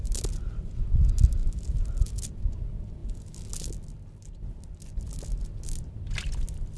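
Cast net being handled on sand: the mesh rustles and its sinkers click in irregular bursts as hands work through it, over a low rumble.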